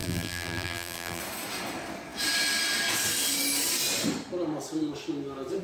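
Sectional garage door rolling up on its tracks: a rumble with a steady metallic squeal over the first couple of seconds, then a loud hiss for about two seconds, with a voice near the end.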